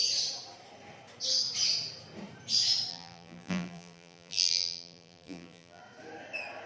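A pair of caged lovebirds giving shrill, high-pitched chirps in short bursts, about six of them at uneven intervals, while mating. There is a single soft knock about halfway through.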